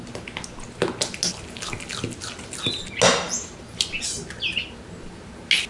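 An egg cracked sharply on the rim of a mixing bowl about halfway through. Around it are small clicks and wet squelching from a spatula working in thick chocolate brownie batter.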